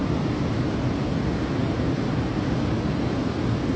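Flash-flood mudflow rushing down a wide river valley: a loud, steady rushing rumble with no breaks.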